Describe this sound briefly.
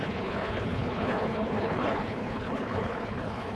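Boeing 737 Next Generation's CFM56 jet engines running at taxi power as the airliner taxis onto the runway: a steady jet rumble.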